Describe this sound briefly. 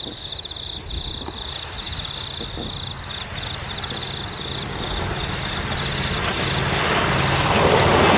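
V/Line Sprinter diesel railcar approaching and passing.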